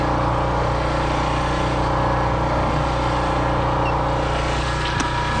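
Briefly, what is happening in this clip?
A boat engine running steadily at an even pitch, a constant drone with no change in speed.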